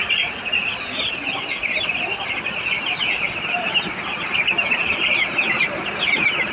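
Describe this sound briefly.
A flock of young broiler chicks peeping without pause, a dense chorus of many short, high chirps overlapping each other.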